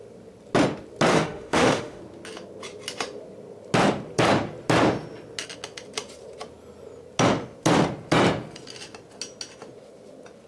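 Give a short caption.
Hammer blows on a big screwdriver used as a drift, driving the old bearing race out of a 1985 Chevy K10 front wheel hub from the back side. The metal-on-metal strikes come in quick bunches of three or four, with pauses between as the screwdriver is moved around the edge of the race.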